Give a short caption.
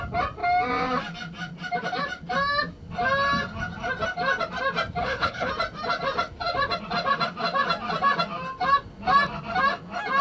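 Canada goose honks and clucks.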